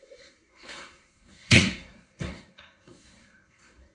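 Two sharp knocks about three quarters of a second apart, the first the louder, with a few fainter taps around them.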